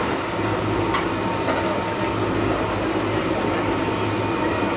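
Steady hum inside a Kintetsu 1230 series electric train car, its air conditioning and onboard equipment running, with a couple of faint clicks about a second in.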